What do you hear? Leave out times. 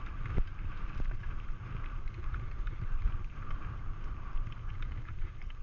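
Riding a mountain bike over a rocky trail and a gravel track, heard from a camera on the bike or rider. Wind rumbles heavily on the microphone, the tyres crunch over stones and gravel, and the bike rattles and knocks over the bumps.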